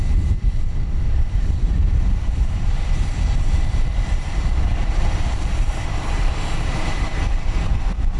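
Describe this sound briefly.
Steady low rumble of heavy tow-truck diesel engines running, with wind buffeting the microphone and a faint steady whine over it.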